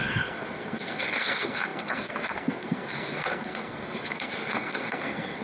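Paper pages of a thick collaged art journal being handled and turned by hand: a soft rustle about one and a half seconds in, then a scatter of sharp crinkling clicks.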